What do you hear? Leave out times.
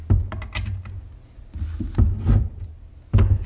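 Irregular clicks and knocks of hands and a wrench on a chainsaw's plastic clutch cover and bar as the bar nuts are tightened during assembly, over a low handling rumble.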